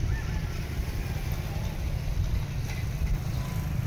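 Small motorcycles riding across a railway level crossing, their engines coming in about three and a half seconds in, over a steady low rumble.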